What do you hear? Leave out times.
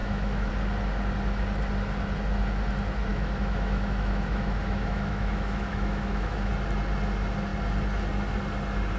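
Steady background hum of room and equipment noise.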